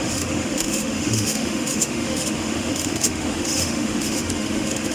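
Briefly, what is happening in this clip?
Ratchet wrench and sockets working on bolts: scattered short metallic clicks and clinks, irregularly spaced, over a steady low hum.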